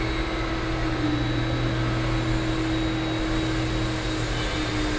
台北市立美術館, Taiwan - Construction
Construction, Aircraft flying through